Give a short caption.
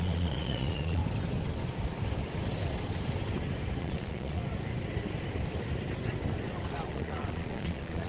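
Road traffic on a busy seafront street: a steady rumble of passing cars and motorbikes.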